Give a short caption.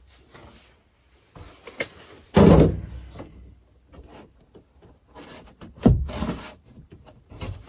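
Wooden cabinet panel being handled and nudged into place against a van wall: several dull knocks and thumps of wood, with rubbing and scraping of hands and wood in between.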